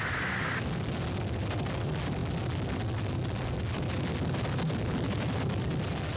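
Large fire burning: a steady, dense rumbling noise full of crackling. A high hiss sits over it and cuts off about half a second in.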